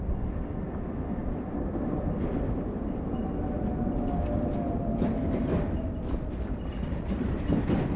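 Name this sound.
tram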